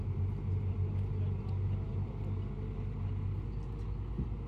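Heavy diesel engines of an excavator and a dump truck running steadily as the excavator loads the truck, a continuous low drone.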